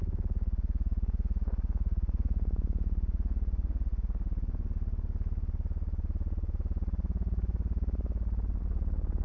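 Low, steady engine drone with a fast, even pulsing beat, as of a piston aircraft engine in flight.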